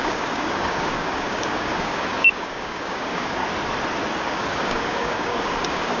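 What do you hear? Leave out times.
Steady rush of a flowing river current.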